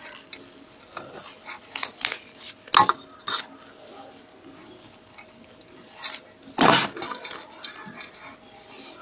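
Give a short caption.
Rustling and crinkling of rolled newspaper tubes being woven by hand around a binding-wire petal frame, with scattered small clicks.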